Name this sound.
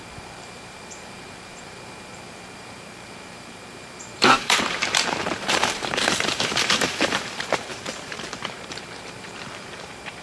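bow shot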